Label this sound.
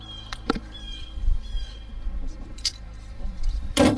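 bird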